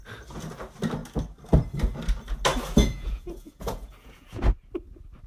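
Irregular knocking and clattering with several sharp thumps as a cat scrambles about on top of a wooden cabinet among the objects on it.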